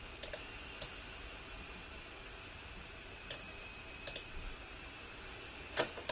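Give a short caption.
Computer mouse buttons clicking quietly, about fifteen scattered, irregularly spaced clicks.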